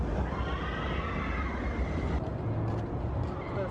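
New Texas Giant hybrid roller coaster train rumbling along its steel track over the wooden structure, with riders screaming. The rumble drops away suddenly about two and a half seconds in.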